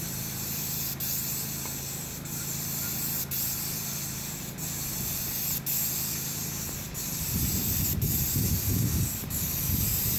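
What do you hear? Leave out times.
Paint spray gun hissing steadily as it sprays a first coat of roof paint onto concrete roof tiles, over a steady low hum.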